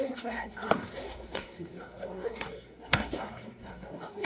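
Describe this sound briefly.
Snap latches of a hard plastic first aid kit case being worked open by hand, with several sharp plastic clicks and knocks.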